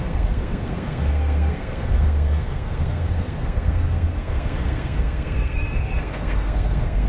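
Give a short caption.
Loud, uneven low rumble that surges and dips.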